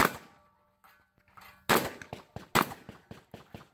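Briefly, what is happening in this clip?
Gunshots from a firearm fired in rapid strings of two to ten, separated by short pauses, about two dozen shots in all.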